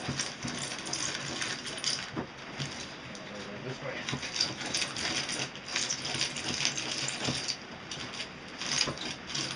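Hand-cranked homemade styrofoam grinder: a PVC drum studded with screw heads turning against a styrofoam block, giving a continuous rapid crackle of small scrapes and ticks as the foam is chewed into bits.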